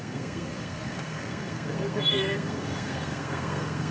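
Steady low rumble of background vehicle noise in the open air, with a short burst of a man's voice about two seconds in.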